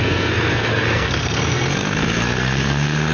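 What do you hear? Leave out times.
Tractor diesel engines running hard under load, pulling against each other on a taut chain.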